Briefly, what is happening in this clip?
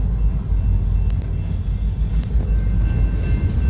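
Freight train cars rolling past.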